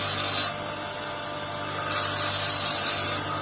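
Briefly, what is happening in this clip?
Electric motor humming steadily as it drives a lapidary wheel.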